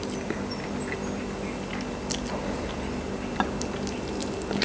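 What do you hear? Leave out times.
A person chewing a mouthful of bone-in fried chicken, with scattered sharp clicks and crunches as it is bitten. A low steady hum runs underneath.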